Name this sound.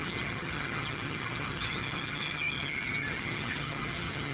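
crow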